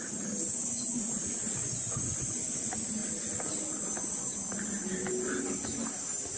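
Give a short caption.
Insects buzzing steadily at a high pitch, with faint low background noise and a few light ticks underneath.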